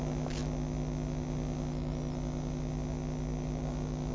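Steady electrical mains hum with a faint hiss from the hall's microphone and sound system, with a single faint click about half a second in.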